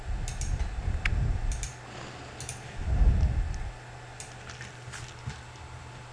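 Scattered computer mouse clicks over a faint steady low hum, with two stretches of low rumbling, about half a second in and again near the middle.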